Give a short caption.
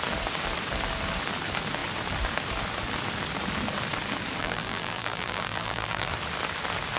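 Steady rain falling on apple tree leaves.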